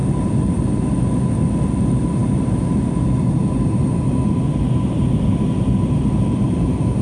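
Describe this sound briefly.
Steady, loud drone of a small propeller plane heard inside the cabin in flight: engine and propeller noise, with a thin steady whine above it.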